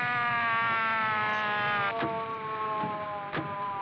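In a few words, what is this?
siren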